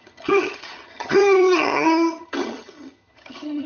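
Non-word vocal sounds from a person: a short voiced sound, then a drawn-out wavering one about one and a half seconds in, followed by a brief hissy noise.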